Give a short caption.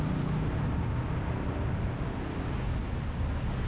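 Wind buffeting the camera's microphone: a loud, steady low rumble and rush, with road traffic mixed in behind it.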